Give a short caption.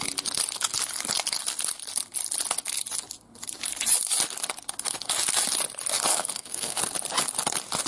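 Foil wrapper of a trading card pack crinkling and tearing as it is ripped open by hand.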